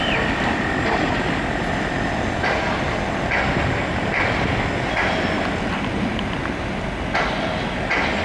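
A departing passenger train rolling away, its wheels clicking over the rail joints about once a second over a steady rumble.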